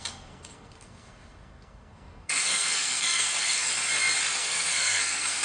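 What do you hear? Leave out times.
Handheld electric power saw cutting through a 12 mm plywood floor board.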